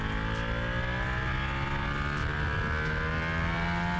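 Ducati Panigale sportbike engine under hard acceleration, its note climbing steadily in pitch as the bike speeds up. Right at the end the revs drop and waver, which fits an upshift that lands in neutral.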